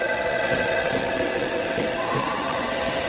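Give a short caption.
JR West 683 series 4000-subseries limited express electric train pulling away from the platform.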